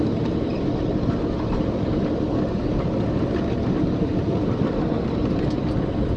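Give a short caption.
Miniature 7½-inch-gauge riding train rolling along its track.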